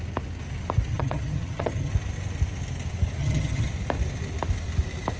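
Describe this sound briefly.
Fireworks going off in irregular volleys of sharp bangs and crackles, over a steady low rumble of car engines and traffic.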